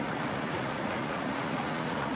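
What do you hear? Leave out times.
A train passing close by.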